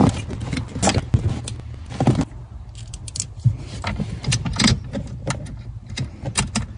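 Hands handling a thin wire and plastic dashboard trim: irregular clicks, taps and small rattles as the wire is pushed in and tucked behind the panel, with the sharpest click about four and a half seconds in.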